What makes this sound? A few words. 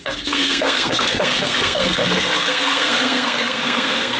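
water pouring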